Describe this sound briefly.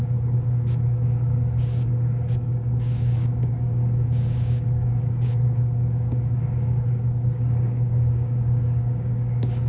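A steady low machine hum that does not change.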